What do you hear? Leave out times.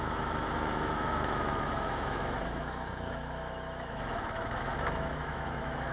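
Homemade mini-tractor's engine running steadily while it drives a front-mounted homemade rotary snow blower throwing snow.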